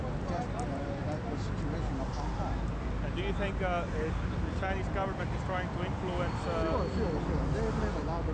Sec., Jianguo S. Rd., Da’an Dist. - the corner of the road
Traffic Sound, In the corner of the road, Reporters interviewed, Election Parade
Zoom H4n + Rode NT4
13 January, 11:59